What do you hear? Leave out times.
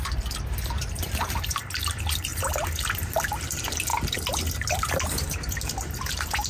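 Bird sounds heard faintly outdoors: scattered short chirps and a few thin whistled notes that slide down in pitch.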